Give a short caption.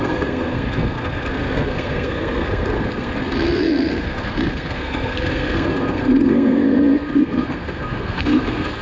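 Dirt bike engine running under the rider, the throttle opening and easing off in repeated surges.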